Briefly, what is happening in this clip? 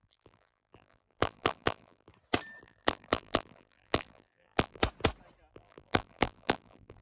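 STI DVC-L .40-calibre pistol firing rapid strings of shots, mostly in quick doubles, with short breaks between strings as the shooter moves between positions during a stage.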